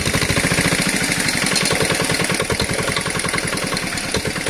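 Engine of a water pump draining the pond, running steadily with a fast, even beat.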